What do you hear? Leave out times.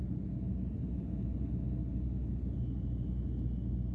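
Dash 8 turboprop's engines and propellers running steadily during the climb after takeoff, heard inside the passenger cabin: a constant low drone with several held tones.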